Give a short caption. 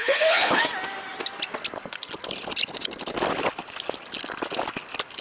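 Parts of a Gorilla Cart being handled during assembly, its plastic dump bed and steel frame giving irregular clicks, taps and scrapes.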